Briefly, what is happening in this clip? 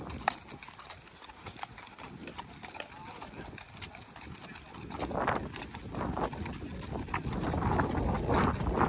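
Horses' hooves clip-clopping at a walk on a dirt track, a steady run of hoof strikes.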